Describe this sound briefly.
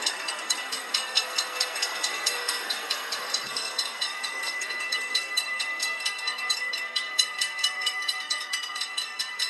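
Mechanical bells of a Dutch automatic level crossing ringing continuously in an even pulse as the barriers come down.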